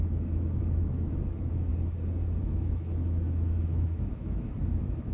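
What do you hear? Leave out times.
Engine and tyre road noise heard from inside a moving car's cabin, a steady low drone with a few faint rising and falling whines.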